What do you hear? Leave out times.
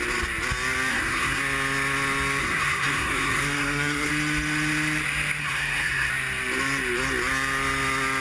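Air-cooled racing ATV engine running hard at high revs.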